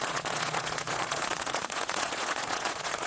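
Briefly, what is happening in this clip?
Rain pattering densely on an umbrella, a close run of separate drop ticks.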